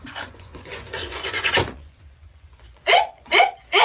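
A cardboard gift box rubbing and scraping as its lid is worked open, then four short, loud, surprised vocal exclamations ('eh!?') from about three seconds in, each falling in pitch.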